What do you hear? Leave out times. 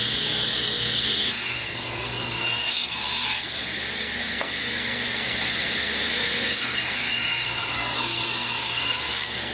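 Table saw ripping a pine board lengthwise, the blade cutting steadily through the wood over the motor's hum.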